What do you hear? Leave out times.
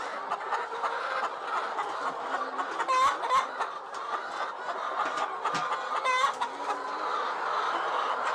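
A large flock of laying hens clucking and chattering without a break.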